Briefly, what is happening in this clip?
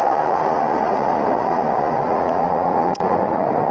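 Several BAE Hawk T1 jets of the Red Arrows flying a formation display overhead.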